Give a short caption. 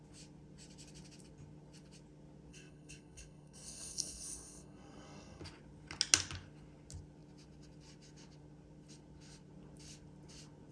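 Soft scattered dabbing and rubbing of an ink-blending sponge dabber on paper, with a few light taps.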